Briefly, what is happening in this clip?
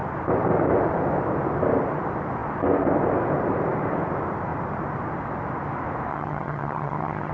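Fireworks and firecrackers going off: about a dozen sharp bangs and pops at irregular intervals over a steady background noise.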